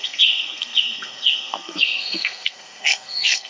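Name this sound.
animal call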